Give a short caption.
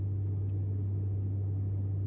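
Cabin noise of an ATR 72-500 turboprop in flight, heard at a window seat beside the six-blade propeller.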